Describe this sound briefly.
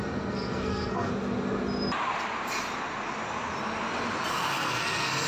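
Diesel engine of a Solaris Urbino 18 III articulated bus humming steadily, heard from inside the cabin while the bus drives.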